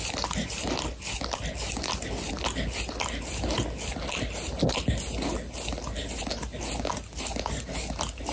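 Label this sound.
dog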